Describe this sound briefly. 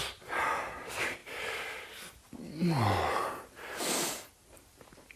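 A man breathing hard with the strain of barbell Bulgarian split squats.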